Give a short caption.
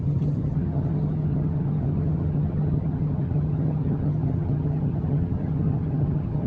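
Steady low rumble of an Airbus A350-1000's cabin in flight, airflow and engine noise, with a few faint clicks.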